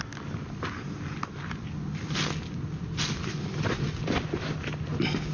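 Footsteps crunching over dry leaf litter, twigs and rock at a walking pace, about seven steps.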